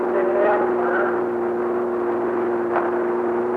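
A steady low hum of two held tones over a background hiss, with a faint voice about half a second in and a brief click near the end.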